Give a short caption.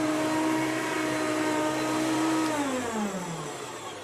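Hoover PowerMax upright vacuum cleaner running with a steady motor whine while vacuuming up pieces of rotted acorn.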